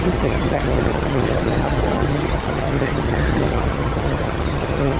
Aufnahme an der Donau; Abendstimmung
Regensburg, Germany, 1 June